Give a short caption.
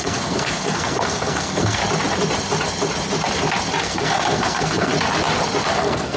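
1938 Aveling Barford DX8 road roller's diesel engine running with a steady, rapid clatter as the roller drives slowly along.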